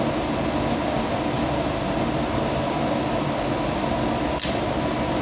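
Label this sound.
insects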